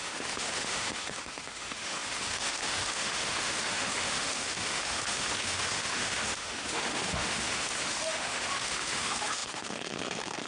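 Heavy rain falling steadily, with many sharp taps of individual drops striking close by.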